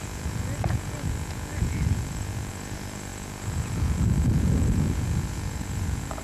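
Wind buffeting the camcorder microphone: an uneven low rumble that grows stronger about three seconds in, with a single sharp click about half a second in and a faint steady high-pitched whine underneath.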